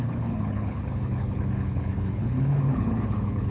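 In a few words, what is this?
car engine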